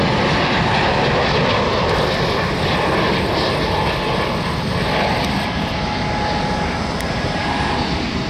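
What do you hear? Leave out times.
Jet engines of a Boeing 737 MAX, CFM LEAP-1B turbofans, running at go-around thrust as the airliner climbs away on a missed approach. It is a loud, steady rumble with faint steady whining tones running through it.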